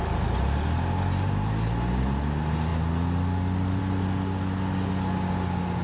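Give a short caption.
Tractor engine running under a steady whine.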